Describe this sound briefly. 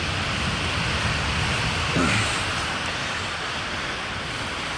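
Steady background hiss.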